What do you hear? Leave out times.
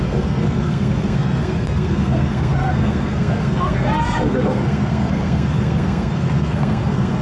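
Steady low outdoor rumble at a cricket ground.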